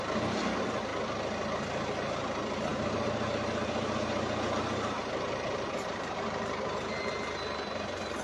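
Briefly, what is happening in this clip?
Tractor engine running steadily under the operator's control.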